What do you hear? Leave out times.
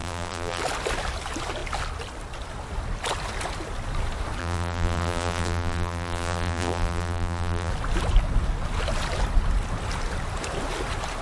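Paddle strokes of an inflatable kayak dipping into calm water, with water splashing and trickling off the blades, repeated through the stroke.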